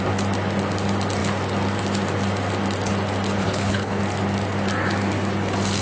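Dosa batter frying in sesame oil on a nonstick tawa: a light, steady sizzle with fine crackling, over a steady low hum.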